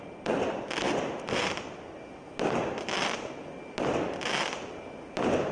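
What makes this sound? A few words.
firework cake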